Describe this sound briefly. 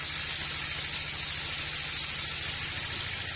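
Log band sawmill running steadily: a low engine drone with a fine even pulse, under a steady hiss from the band saw.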